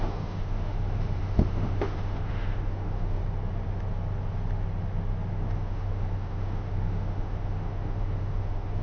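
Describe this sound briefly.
Steady low hum of room background noise.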